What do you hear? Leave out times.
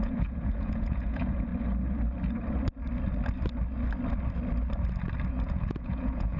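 Mountain bike rolling fast down a gravel road, heard from a handlebar-mounted camera: constant wind buffeting and tyre rumble with small rattles and knocks from the bike and mount over loose stones.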